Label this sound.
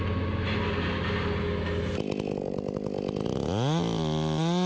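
chainsaw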